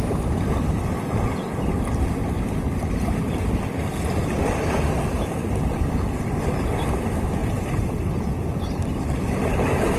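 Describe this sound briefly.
Wind buffeting the microphone: a loud, unsteady low rumble.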